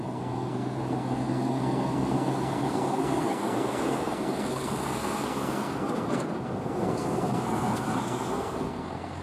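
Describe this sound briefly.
Diesel engines of a JCB 3DX backhoe loader, a Mahindra tractor and a TATA tipper truck running as they drive along the road, the engine note shifting a few times.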